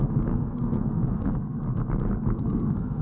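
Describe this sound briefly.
Steady low rumble of wind buffeting and tyre noise picked up by a camera mounted on a moving road bicycle rolling over cracked asphalt, with frequent small ticks from the bumps.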